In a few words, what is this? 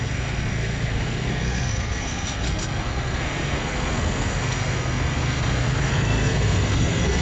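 street traffic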